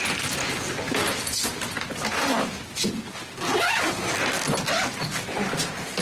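A zipped bag being opened and rummaged through: zip pulls and rustling of things being lifted out, in irregular bursts.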